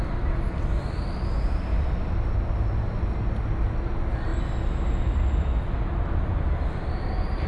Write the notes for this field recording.
Sitting below the bridge, Binaural recordings, ( Proposal to turn up the volume ), Zoom H4n+ Soundman OKM II